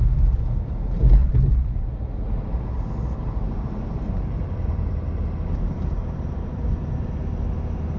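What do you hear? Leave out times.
Road noise inside a moving car: a steady low rumble of engine and tyres.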